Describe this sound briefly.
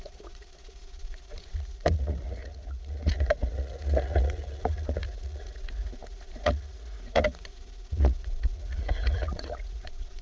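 Muffled underwater sound picked up through a camera's waterproof housing: a low rumble of water moving against the housing, with a faint steady hum and a run of sharp clicks and knocks.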